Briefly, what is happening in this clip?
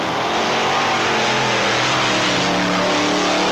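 Off-road race vehicle engine running hard under load.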